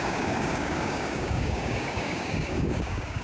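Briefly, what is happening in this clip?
Small sea waves breaking and washing up the beach.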